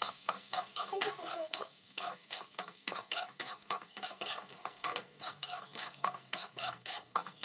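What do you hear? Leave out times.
A spatula stirring and scraping rice and peanuts in a hot pan while the oil sizzles.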